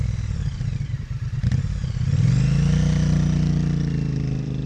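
Motorcycle engine revving. It runs unevenly at first, rises in pitch about two seconds in, holds there, then slowly eases off and fades near the end.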